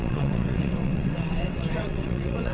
Amsterdam, Nederlands - Veer Buiksloterweg ferry
Het Ij, Veer Buiksloterweg. Crossing the river using the ferry. A person is phoning just near, with a strong voice.